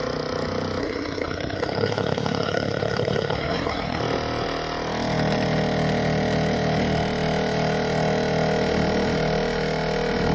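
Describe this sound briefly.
Sharper Image MSG-H401 handheld massager's motor running with a steady hum.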